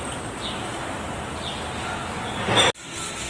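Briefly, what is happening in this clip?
Steady background noise with a few faint, short, falling chirps from small birds.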